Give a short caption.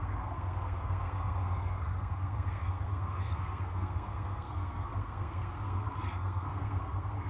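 Steady low rumble and hiss of outdoor background noise.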